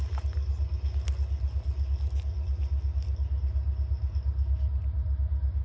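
Low, pulsing rumble of an approaching Norfolk Southern freight train led by an SD70ACC diesel locomotive, with a few faint ticks.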